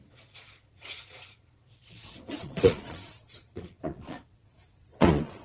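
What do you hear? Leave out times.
Household handling clatter.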